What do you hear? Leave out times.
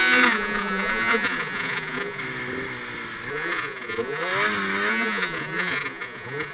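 Snowmobile engine revving up and down while being ridden, its pitch repeatedly rising and falling.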